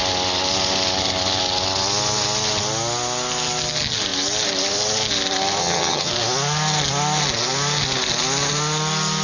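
Gas-powered string trimmer engine running at high revs while cutting thick grass and weeds. Its pitch dips and recovers several times in the middle as the spinning line meets the growth, then holds high and steady near the end.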